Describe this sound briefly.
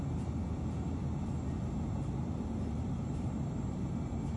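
A floatplane's engine and propeller drone steadily and loudly, heard from inside the cabin.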